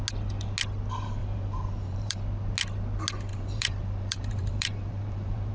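Computer mouse button clicking about eight times, one sharp click roughly every half second, over a steady low hum.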